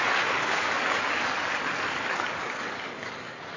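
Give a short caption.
Applause from a church congregation and clergy.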